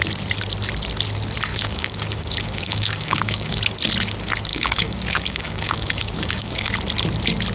Soundscapes > Nature
pluie ecoulement Gouttière Villy
Close up recording of a little water flow at the output of a downspout. Drizzle in the background. Mics : EM272.